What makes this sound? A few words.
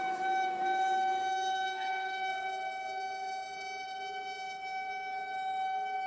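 train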